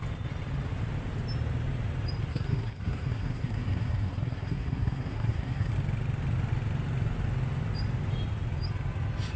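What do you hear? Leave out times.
Street traffic heard from a moving motorbike: a steady low engine rumble and road noise.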